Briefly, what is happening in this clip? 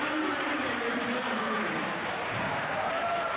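Audience applauding steadily in a large hall.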